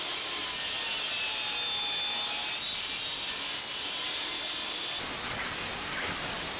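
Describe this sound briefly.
Table saw running at speed, its blade cutting a corner off a thick teak board pushed through on a sled: a steady motor and blade whine under the rasp of the cut.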